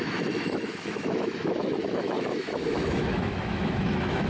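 Empty covered hopper cars of a freight grain train rolling past, with a steady rolling noise and wheels clicking over the rail joints. A little over halfway through, the sound shifts to a deeper, heavier rumble of the passing cars.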